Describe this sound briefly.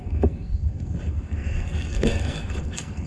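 Pocket knife cutting raw rabbit meat on a cutting board: soft scraping and handling noises with a scattering of sharp knocks of the blade on the board.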